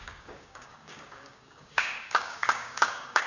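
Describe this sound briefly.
Table tennis ball being bounced repeatedly before a serve.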